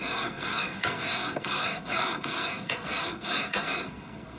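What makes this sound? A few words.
linear rail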